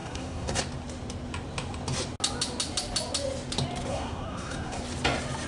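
Metal spoon stirring, scraping and tapping against a stainless steel mesh strainer as doenjang and gochujang paste are worked through it into stock in a steel pot. There is a quick run of taps about halfway through.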